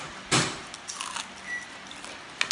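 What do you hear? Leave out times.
Biting and chewing crisp fried food close to the microphone.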